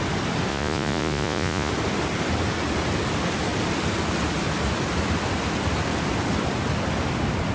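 Rushing creek water tumbling over rocks: a steady, dense rush without pause.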